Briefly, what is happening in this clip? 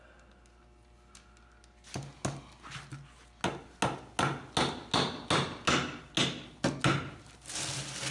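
Hammer driving steel nails through pre-drilled holes into basswood and mahogany blocks, nailing them together.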